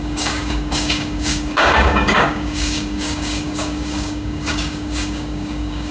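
A short, sharp clatter of kitchen things being handled, about one and a half seconds in, with a few fainter knocks, over a faint steady hum.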